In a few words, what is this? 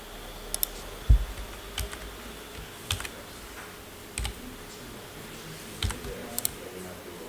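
computer keyboard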